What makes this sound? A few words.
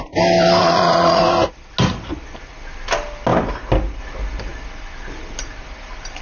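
hand blender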